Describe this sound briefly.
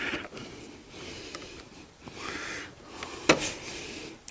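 Hands fitting plastic and rubber air-intake parts back onto a small generator engine: irregular rubbing and scraping with a few sharp clicks.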